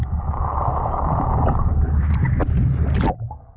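Muffled underwater rumble and rush of water past a waterproof-housed camera being hauled up on a fishing line, with scattered knocks. It drops away sharply near the end.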